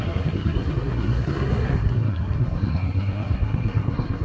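Royal Enfield Bullet 350's single-cylinder engine running under way, a steady low, fast beat, heard from the rider's position on the bike.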